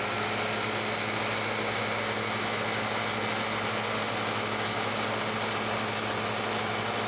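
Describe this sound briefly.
Hermetic refrigeration compressor of a condensing unit, powered at 240 volts and used as an air compressor, pumping pressure up against a 350 psi relief valve.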